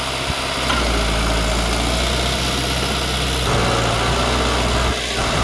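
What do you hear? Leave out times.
Heavy diesel engine of earthmoving machinery running continuously, its level rising and falling as the load changes.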